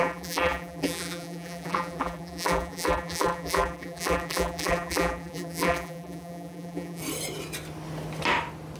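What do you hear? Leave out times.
Chef's knife chopping vegetables on a wooden cutting board.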